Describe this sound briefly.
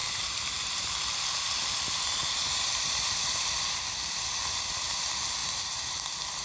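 Steak sizzling hard in a cast-iron skillet set in a campfire.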